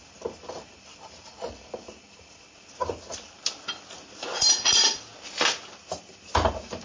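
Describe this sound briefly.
Scattered clicks and knocks of steel bar clamps and wooden clamping blocks being handled and set on a wooden workbench.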